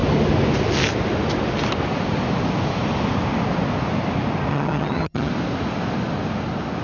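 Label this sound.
wind and surf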